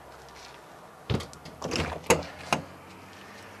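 Latches on a fifth-wheel RV's exterior pass-through storage compartment door being released and the door swung open: about four short clicks and knocks, starting about one and a half seconds in.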